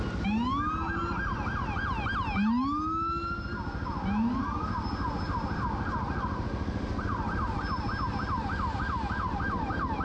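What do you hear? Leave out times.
Emergency vehicle sirens sounding over a steady low rumble of engines and traffic. They switch between slow rising wails and a rapid yelp.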